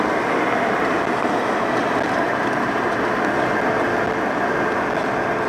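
Steady cabin noise inside a Boeing 717 as it taxis, from its two rear-mounted Rolls-Royce BR715 turbofans at low power, with a single sharp click about a second in.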